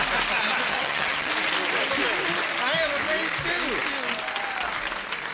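Audience applauding and laughing, the applause dying away near the end.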